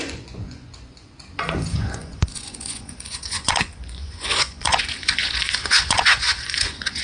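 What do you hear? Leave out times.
Hand-sanding a steel knife blade clamped in a vise.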